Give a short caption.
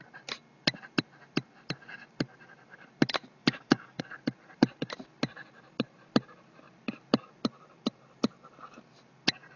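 A stylus tapping and scratching on a tablet while writing by hand.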